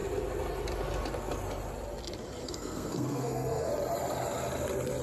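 Hornby OO-gauge Terrier model locomotive, DCC-fitted, running along the track: the steady hum of its small electric motor and the rattle of its wheels on the rails, with a deeper hum joining about three seconds in.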